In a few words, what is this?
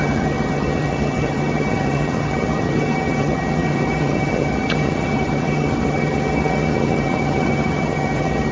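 train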